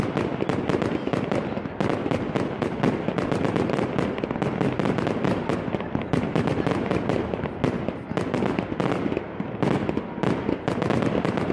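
Aerial fireworks bursting in a dense barrage: many sharp bangs and crackles a second, with no break.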